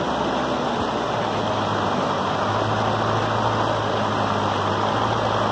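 Steady rush of muddy floodwater flowing through a washed-out creek bed, with a steady low engine hum underneath.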